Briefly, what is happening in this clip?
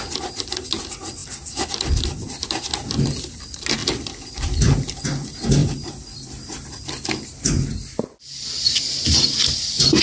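A small paintbrush dabbing and rubbing against a stencil sheet, soft irregular taps and scratches.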